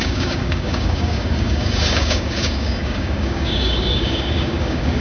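Steady low rumble of road traffic, with crinkling of a thin plastic bag as a styrofoam food box is slipped into it.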